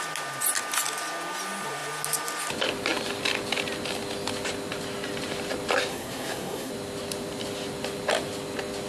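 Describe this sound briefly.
Scissors snipping through a paint sample card: a long run of short, irregular snips.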